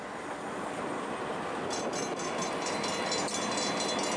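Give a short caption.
A diesel end-cab switcher locomotive approaches a grade crossing over steady background noise.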